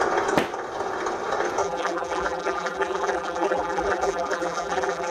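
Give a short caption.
Large outdoor crowd applauding, played through a television's speaker and picked up in the room: a dense, even patter of clapping with little bass.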